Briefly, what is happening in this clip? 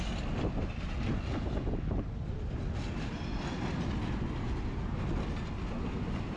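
Train running on the rails: a steady low rumble with repeated clicks and clatter from the wheels.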